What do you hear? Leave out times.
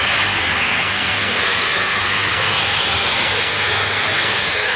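Super Gun SG220 compressed-air vacuum blow gun running steadily with a loud air hiss, sucking plastic pellets off the floor into its cloth bag.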